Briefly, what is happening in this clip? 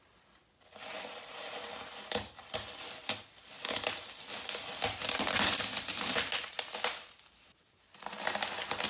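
Floral foam brick crunching and crackling as a boot heel and sole press into it, in two spells of dense crisp crackles.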